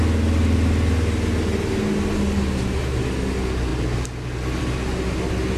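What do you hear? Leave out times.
Diesel engine of a Mercedes-Benz-chassis Mascarello Gran Via city bus running under load, heard from inside near the driver's seat.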